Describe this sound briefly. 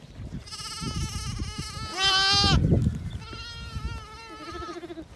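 A flock of Zwartbles lambs bleating over and over, one quavering high call after another, often several at once.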